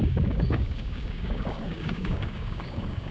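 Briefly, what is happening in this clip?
Wind buffeting the microphone over the rumble of mountain-bike tyres rolling on a dry dirt trail, with scattered knocks and rattles from bumps.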